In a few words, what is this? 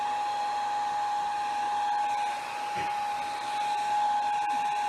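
hair dryer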